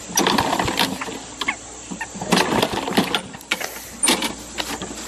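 Walk-behind push mower being pull-started, its recoil starter cord yanked repeatedly in short rattling pulls while the engine turns over without catching: the mower will not start.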